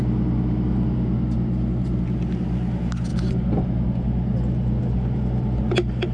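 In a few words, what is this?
boat engine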